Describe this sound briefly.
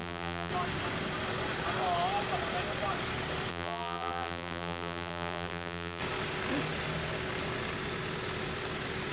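Steady outdoor road noise of traffic and idling vehicles with scattered faint voices.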